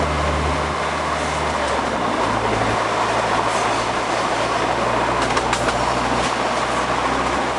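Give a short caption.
Vintage tram running along the track: a steady rolling and rattling of wheels on rails.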